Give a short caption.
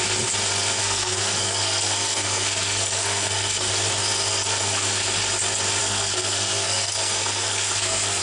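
Automatic nail polish filling and capping machine running: a steady motor hum under a dense mechanical whir, with faint light clicks from the moving parts.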